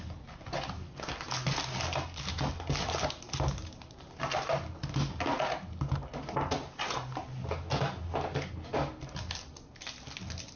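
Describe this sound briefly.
A sealed box of hockey trading cards being opened and its shiny wrapped packs pulled out and stacked: irregular rustling and crinkling of cardboard and pack wrappers, with many small taps and clicks.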